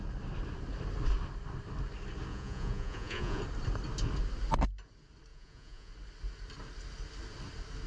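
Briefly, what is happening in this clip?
Fishing boat's engine running with wind and rushing sea water on deck, a steady low rumble.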